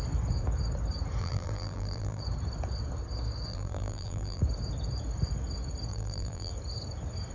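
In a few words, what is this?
insects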